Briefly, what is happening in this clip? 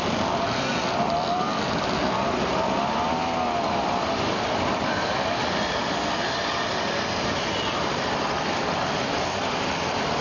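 Many small two-stroke moped engines running together as a long column of mopeds rides past, their buzzing pitches overlapping and rising and falling as riders throttle up.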